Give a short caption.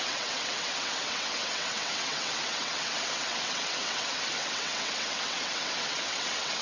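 Waterfall: a steady, unbroken rush of crashing water, mostly high hiss with little low rumble.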